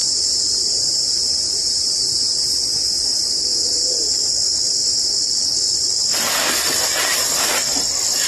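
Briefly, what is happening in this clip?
Steady, high-pitched insect chorus, faint.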